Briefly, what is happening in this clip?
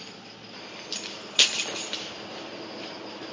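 Steady high chirring of night insects.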